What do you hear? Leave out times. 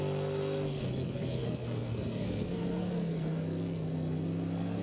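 In-car sound of an IMCA Southern Sportmod race car's V8 running hard.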